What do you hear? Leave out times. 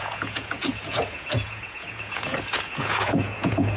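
Wood chisel pushed by hand, paring the half-lap joint of a 6x6 timber beam: faint, irregular scrapes and clicks as the blade shaves the wood.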